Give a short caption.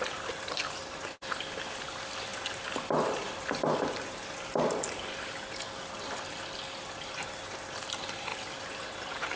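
Eating by hand: soft wet chewing and lip noises.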